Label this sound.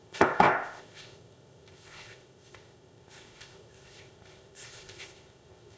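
kitchen utensils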